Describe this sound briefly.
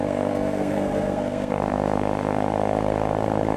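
Motorcycle engine under way, heard from the rider's seat.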